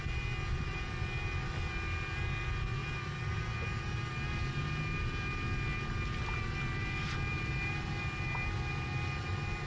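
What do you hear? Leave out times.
DJI Mini quadcopter drone hovering: a steady high propeller whine over a low rumble.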